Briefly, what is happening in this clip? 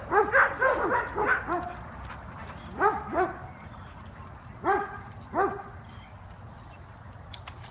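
A dog barking in short, sharp barks.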